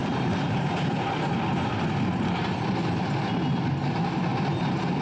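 Loud, steady din of a large crowd marching through a street in a rally procession, with no single voice or beat standing out.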